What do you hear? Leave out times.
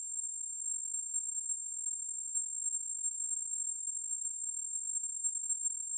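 A pure 7436 Hz sine-wave test tone: a single high-pitched, steady whistle-like tone held unchanging at constant loudness.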